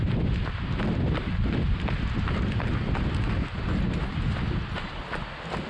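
Footsteps on a dirt woodland path, with crunches and small cracks about twice a second, over a low rumble of wind or handling on the microphone.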